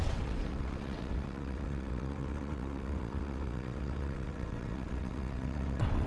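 A sudden loud blast just after the start, fading over about a second, then the steady drone of jet ski engines running across the water, which grows louder again near the end.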